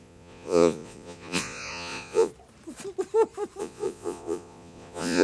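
A man giggling: a run of short, high, squeaky "hee" sounds, about four a second, held in through the nose and teeth, after a few breathy snickers.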